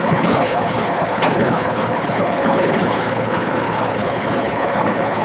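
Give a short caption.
Heavy truck engine idling steadily. A few sharp knocks cut through it.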